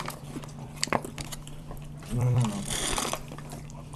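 Table sounds during a meal: a few sharp clicks and knocks of cutlery and dishes, a short hum of a voice about two and a half seconds in, and a brief crinkly rustle near three seconds as a foil drink pouch is squeezed and sucked empty.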